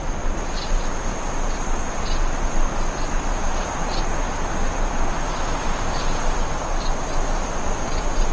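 Steady high insect chirring over a low rumble.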